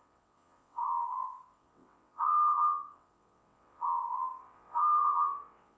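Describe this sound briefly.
Zebra dove (perkutut) cooing.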